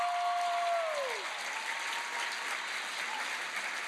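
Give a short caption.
Concert audience applauding.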